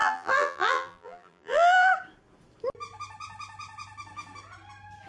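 Cat meowing four times in quick succession, short, loud calls that rise and fall in pitch, followed by a quieter, fluttering, warbling sound.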